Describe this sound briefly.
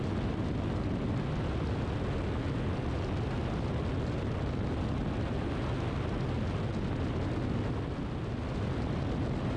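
Aeroprakt A22 LS light aircraft in cruise flight: its Rotax 912 engine and propeller running steadily under loud wind rush on an externally mounted camera.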